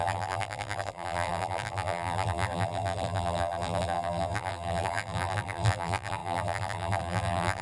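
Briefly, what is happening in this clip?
Mountain bike ridden over a dry dirt trail.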